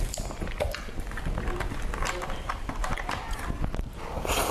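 Close-miked eating of cream-topped sponge cake: chewing and mouth sounds with irregular sharp clicks of a metal fork against the plate.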